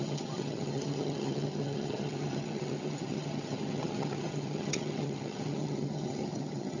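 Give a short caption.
Steady cabin noise inside an Airbus A320-232 on descent: a continuous rumble of its IAE V2500 engines and rushing air, with a faint held hum.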